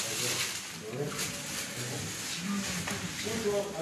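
Indistinct voices talking, with a rustle of plastic bags being handled.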